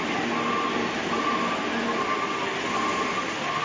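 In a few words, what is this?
backup alarm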